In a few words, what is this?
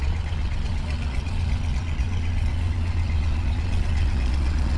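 truck engine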